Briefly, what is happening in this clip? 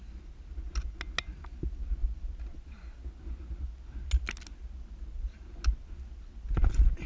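Ice axe picks and crampon front points striking glacier ice.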